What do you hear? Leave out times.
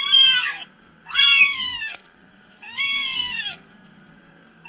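Very young kittens mewing over and over.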